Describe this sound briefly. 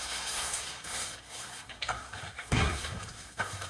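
Irregular metal clanks and knocks with rolling and scraping, as a steel trailer axle resting on a floor jack is wheeled out over a concrete floor. Several sharper knocks stand out.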